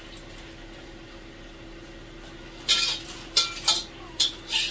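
A handful of short, sharp clinks of utensils and vegetables against a ceramic serving plate, clustered from about three seconds in, over a steady low hum.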